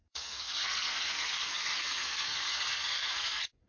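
Airbrush spraying paint: one steady hiss of compressed air that starts suddenly a moment in and cuts off just before the end.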